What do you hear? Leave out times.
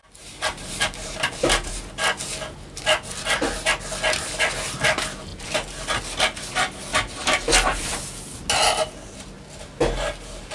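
Scissors cutting through pattern paper and newspaper, a quick run of rasping snips with paper rustling.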